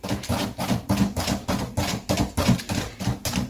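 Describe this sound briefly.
Wire whisk beating thick handesh batter in an aluminium saucepan.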